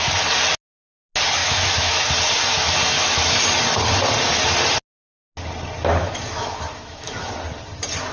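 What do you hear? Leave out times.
Ground masala paste frying in hot oil in an aluminium kadai: a steady sizzling hiss with a few sharp knocks of a metal spatula against the pan.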